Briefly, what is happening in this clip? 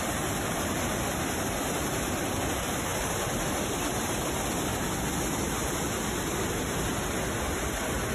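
Steady rushing roar of a waterfall and whitewater pouring through a narrow limestone gorge.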